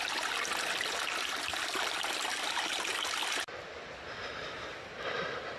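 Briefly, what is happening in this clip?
A small mountain creek babbling steadily.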